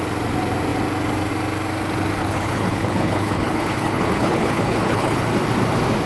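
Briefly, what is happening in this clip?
Motorcycle engine pulling away and running at steady revs, with wind and road noise on the helmet-camera microphone.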